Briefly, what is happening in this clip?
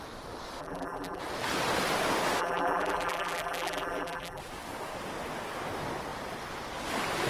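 Surf noise from an artificial wave breaking and washing along a PerfectSwell wave pool.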